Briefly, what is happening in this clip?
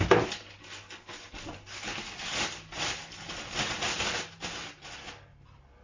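Plastic bags being handled: irregular rustling and crinkling as bread slices are packed into a clear plastic bag, with a few sharper knocks on the counter.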